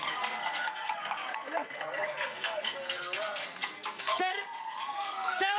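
Street protest noise: several siren-like wails glide up and down at once over a constant fast clatter of banging and raised voices.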